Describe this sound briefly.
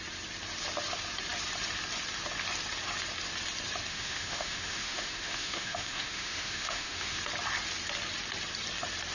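Chopped onion, garlic and carrots sizzling in oil in a pan as they are stirred, a steady frying hiss with many small pops and clicks.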